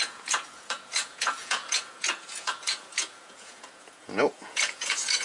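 Bottle jack of a hydraulic shop press being pumped by hand, its handle and pump clicking about three times a second as it presses on a control arm bushing.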